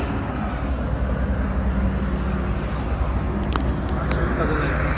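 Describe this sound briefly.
Highway traffic.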